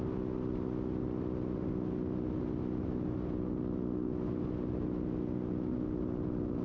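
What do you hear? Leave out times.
Honda MetRuck scooter's small engine running at a steady cruising speed, holding one even pitch, with wind noise rushing over the helmet-mounted camera.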